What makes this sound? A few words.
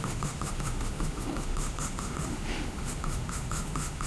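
pencil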